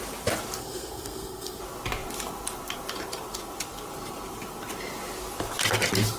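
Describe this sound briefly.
Light clicks and taps of a clear acrylic stamping block and clear stamps being handled on a craft mat.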